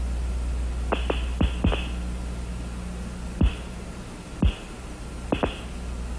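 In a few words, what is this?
audio hum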